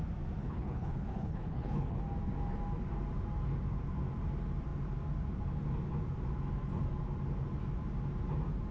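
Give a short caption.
Bangkok MRT Yellow Line monorail train running, heard from inside the car.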